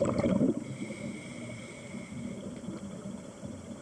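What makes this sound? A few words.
scuba regulator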